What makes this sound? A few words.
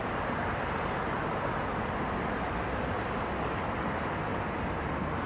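road traffic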